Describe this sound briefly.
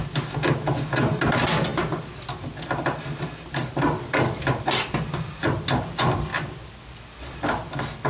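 Flexible aluminium-foil dryer vent duct crinkling and rustling as it is worked onto the dryer's exhaust outlet, with scattered clicks and knocks from the duct clamp being fitted and tightened.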